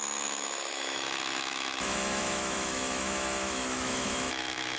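Corded rotary hammer boring into a concrete slab through a wooden post base, running steadily under load. Its tone shifts abruptly twice.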